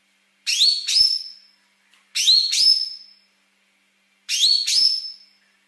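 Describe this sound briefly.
Female blue-masked leafbird (cucak kinoi) singing fast and dense.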